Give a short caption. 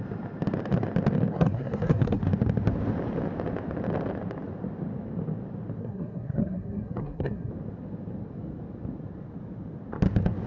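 Fireworks display going off: a continuous stream of bangs and rapid pops over a low rumble.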